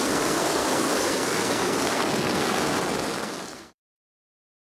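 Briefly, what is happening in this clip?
Wind rushing over the microphone of a camera held at a moving car's window, mixed with the car's road noise, loud and steady.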